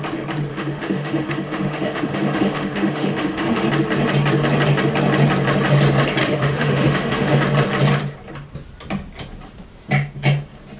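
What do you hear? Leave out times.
Singer 99K hand-crank sewing machine stitching through a strip of leather, its mechanism clicking in a steady, rapid rhythm.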